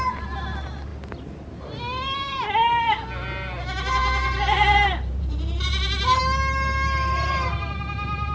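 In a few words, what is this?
goat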